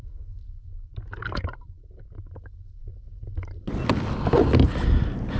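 Muffled underwater rumble of water around a camera held below a kayak, with a few faint knocks. About four seconds in the sound switches to louder open-air noise with sharp knocks from a fishing rod and reel being handled during a fight with a hooked tuna.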